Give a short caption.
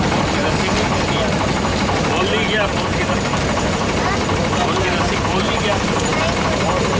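A boat's motor running steadily, with indistinct voices over it.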